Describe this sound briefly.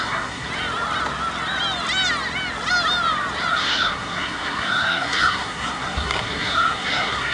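A large flock of geese calling in flight overhead: many short honking calls overlap without pause.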